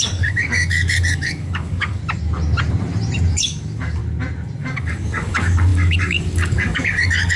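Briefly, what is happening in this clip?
Caged kacial songbird singing in bursts of varied chirps and quick chattering runs of notes, with short pauses between phrases.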